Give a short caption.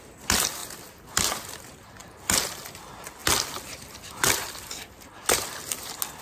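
Fallkniven S1 fixed-blade knife chopping into wood.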